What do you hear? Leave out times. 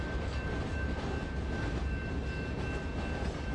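Union Pacific freight train crossing a road: the diesel locomotive's horn sounds five blasts, long and short, over the crossing signal's steady ringing bell.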